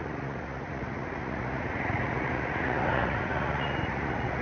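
Motorcycle engine and passing street traffic running steadily, swelling a little about three seconds in.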